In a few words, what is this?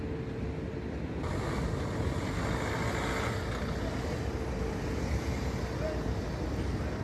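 street ambience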